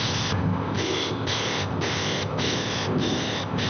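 Aerosol can of Plasti Dip rubberized coating spraying a coat onto a car grille in sweeping passes. The hiss breaks off briefly about every half second between passes.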